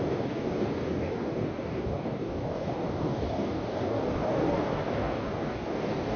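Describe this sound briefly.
Ocean surf breaking and washing up the beach, a continuous rush that swells and eases with each wave. Wind buffets the microphone, more roughly in the later part.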